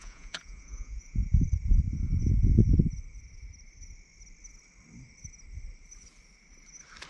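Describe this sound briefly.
Crickets chirp steadily at night.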